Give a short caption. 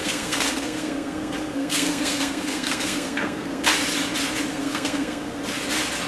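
Thin plastic bag crinkling and rustling in short irregular bursts, about six clusters, as a cat paws, bites and bats at it, over a low steady hum.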